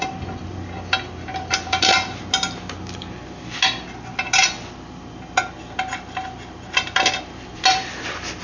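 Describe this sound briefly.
Irregular small metallic clicks and clinks as screws and washers are handled and fitted to a steel plate, a few of the taps ringing briefly.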